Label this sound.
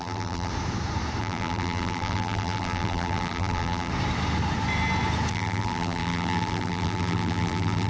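freight train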